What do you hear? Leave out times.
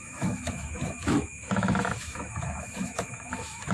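Coil winder's gear drive whirring in uneven bursts as enamelled copper wire is wound onto a transformer bobbin.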